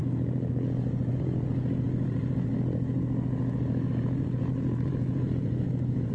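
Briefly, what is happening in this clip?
Small aircraft's engine droning steadily in flight at an even pitch, heard from inside the cockpit.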